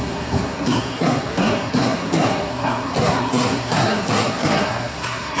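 A quick, even series of about a dozen sharp metallic strikes, like hammer blows, nearly three a second. They grow louder through the middle and thin out near the end, over a steady low hum.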